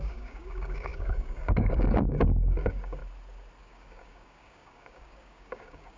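Jolting and rattling of a bicycle-mounted camera, with a deep rumble and several sharp knocks as the bike rolls over rough dirt and grass. About two and a half seconds in it drops to a quieter, steady rolling noise as the ride continues on smooth pavement.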